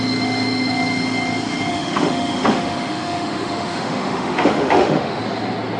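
A red low-floor electric tram moves away over the track, with a steady electric whine that thins out about one and a half seconds in. Its wheels then clank over rail joints or points in two pairs, about two and a half and four and a half seconds in.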